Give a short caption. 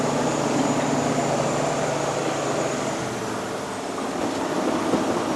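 A small propeller airliner's engines and propellers heard from inside the cabin, with a steady low drone over a broad rushing noise.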